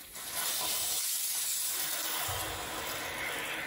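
Water hissing steadily through a water heater's drain valve into an attached garden hose, starting about half a second in. A brief low rumble comes about halfway through.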